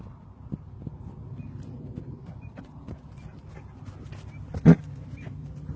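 Horses close to the microphone: scattered soft knocks and ticks over a low steady rumble, with one short loud snort about five seconds in.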